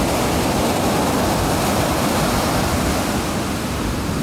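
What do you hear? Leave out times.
Ocean surf breaking and washing up a sandy beach in a steady hiss, with wind rumbling on the microphone.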